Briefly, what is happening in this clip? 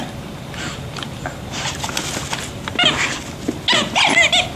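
Squeaky dog toy squealing in quick, high-pitched bursts as an English Bull Terrier chews and mouths it, with pauses between bouts of chewing.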